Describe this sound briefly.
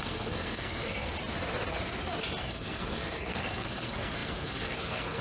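An insect trilling steadily at one high, even pitch.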